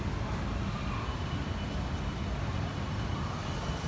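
Steady low rumble of outdoor urban background noise, even throughout, with a few faint thin tones above it.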